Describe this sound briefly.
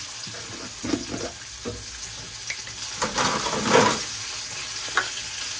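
Light clicks and knocks of clear plastic food tubs and a metal spoon being handled over a steady hiss.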